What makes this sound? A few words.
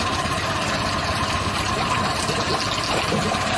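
motor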